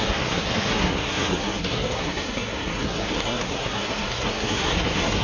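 Heavy rain with strong wind: a steady, dense rush of rain, with gusts buffeting the microphone in an uneven low rumble.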